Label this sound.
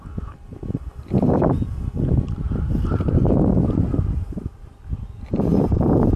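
wind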